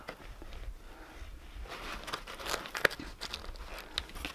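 Rustling and crinkling of a padded camera bag and its contents as a hand rummages inside, with scattered light clicks and knocks of plastic cases and a cardboard box, the sharpest click about three seconds in.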